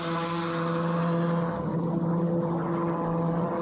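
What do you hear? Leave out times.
Hydro drain jetter running steadily under load while its high-pressure hose and root cutter work roots in a sewer drain, with a hiss that surges and fades several times.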